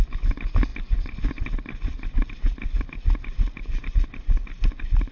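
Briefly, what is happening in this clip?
Running footsteps on sand and gravel, with gear jolting the body-worn camera.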